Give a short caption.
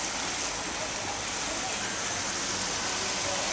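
Steady hiss of rain falling, even and unbroken, with a faint low hum underneath.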